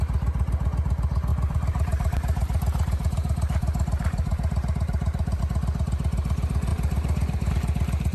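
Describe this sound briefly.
Honda Steed 400 Springer's V-twin engine idling steadily, a loud, even exhaust beat with no revving.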